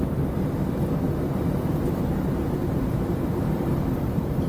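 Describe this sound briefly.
Steady cabin noise of an airliner in flight on its descent: a loud, even low drone of engines and rushing air, with faint brief voices now and then.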